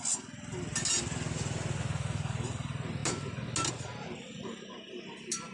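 Metal spatula clinking and scraping on a flat round roti griddle, with about five sharp metallic clinks. A steady low rumble runs underneath from about a second in until about four seconds in.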